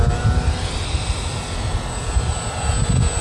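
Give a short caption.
A small propeller airplane's engine drones in flight.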